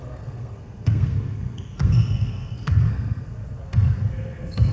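A basketball dribbled on a hardwood gym floor: five bounces about a second apart, with a few short high squeaks between them.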